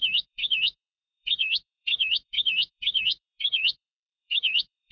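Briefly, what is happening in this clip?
A short, high bird-like chirp repeated about twenty times in quick groups of two or three, every chirp identical and with dead silence between.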